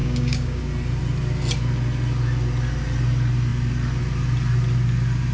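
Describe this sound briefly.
Lawn mower engine running steadily in the background as a low, even drone. Scattered light clicks and taps of a metal motorcycle stator and engine cover being handled on a workbench.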